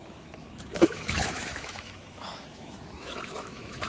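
A largemouth bass released back into the pond, hitting the water with one sharp splash about a second in, followed by brief sloshing.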